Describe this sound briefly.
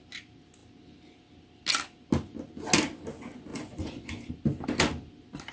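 Plastic model kit parts held together with masking tape being handled.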